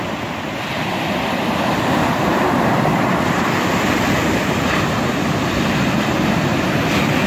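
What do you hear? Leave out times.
Ocean surf breaking and washing up a sandy beach: a continuous rushing hiss that swells and eases as the waves come in.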